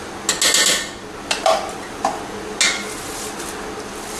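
Steel spoon clinking and scraping against a stainless steel bowl while stirring ghee into a thick, sticky dough: a quick cluster of clinks about half a second in, a few single clinks after, then softer scraping near the end.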